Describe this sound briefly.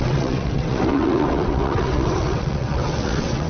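Automatic car wash heard from inside the car: rotating brushes and water spray washing over the windshield and windows, a steady rushing with a low machine hum.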